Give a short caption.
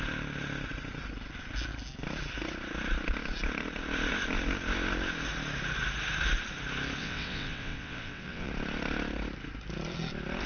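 Motocross bike's engine revving up and falling back again and again as it is ridden hard over a dirt track, with heavy wind rumble on the microphone.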